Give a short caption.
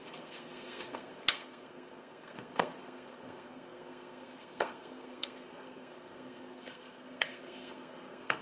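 Kitchen handling sounds while raw chicken breasts are seasoned with salt and pepper: sharp clinks and knocks of dishes and utensils scattered through.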